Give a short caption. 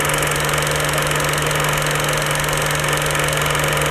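Film projector running: a steady mechanical whir with a low, constant hum.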